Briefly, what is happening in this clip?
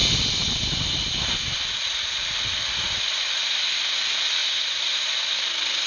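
Compressed air hissing steadily from an air nozzle into a small LEGO double-action piston engine with a 2x2 piston and valve, which is running very fast on the air.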